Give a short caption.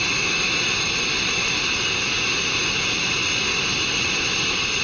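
Brazing torch flame burning steadily as it heats copper refrigerant line joints for brazing: a continuous rushing hiss with a faint whistle.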